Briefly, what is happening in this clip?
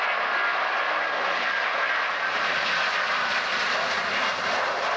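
Airbus A330-300's Rolls-Royce Trent 700 turbofans at take-off thrust as the airliner rolls past, lifts off and climbs away.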